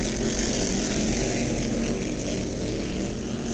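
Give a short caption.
Offshore racing powerboat engines running flat out as the boat passes.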